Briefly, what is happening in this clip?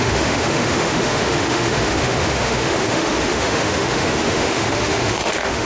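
A steady hiss throughout.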